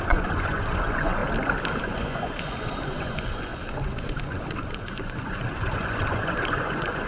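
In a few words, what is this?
underwater noise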